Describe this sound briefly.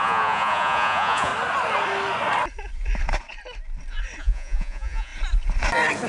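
A group of people yelling as they charge.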